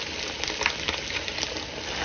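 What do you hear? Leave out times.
Panko-breaded cutlets deep-frying in hot oil in a pan: a steady sizzle thick with small crackling pops, starting suddenly as the first cutlet goes into the oil.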